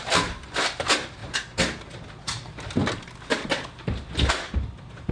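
Irregular knocks, clicks and thumps, a few a second, with the heaviest thumps about four seconds in.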